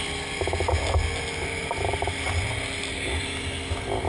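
Outboard motor of a small passing skiff running steadily, with the boat's wake slapping and knocking against the kayak's hull in short clusters about half a second in and again around two seconds in.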